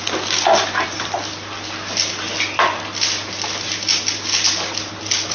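Plastic Thunderclap 3x3 speedcube being turned quickly by hand: an irregular run of light clicks and clacks from the layers snapping round, with two sharper clacks about half a second in and two and a half seconds in.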